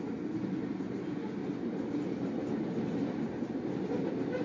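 Freight train of tank cars and covered hopper cars rolling past, a steady rumble of wheels on the rails.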